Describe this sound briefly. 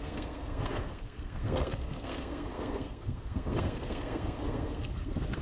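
Mountain bike being ridden fast down a rough dirt trail: wind buffeting the microphone, tyre rumble and frequent knocks and rattles of the bike over bumps. Short high squeals come now and then.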